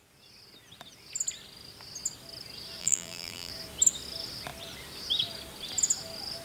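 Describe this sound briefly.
Insect chorus with a rapid, steady pulsing trill, and several wild birds calling over it.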